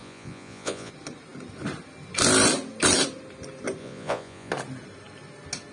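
Cordless impact wrench hammering on a scooter's magneto (flywheel) nut to undo it: one short burst near the start and two longer bursts around the middle. Lighter clicks and clinks of the socket and nut follow.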